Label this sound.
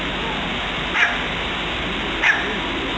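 animal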